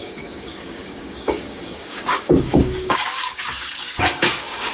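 Water running with a faint hiss, broken by two knocks a little past halfway and a few lighter clicks.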